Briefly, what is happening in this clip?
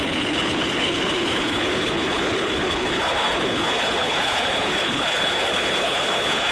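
Radio-controlled model airplane's motor and propeller running loud in flight, picked up by an onboard camera.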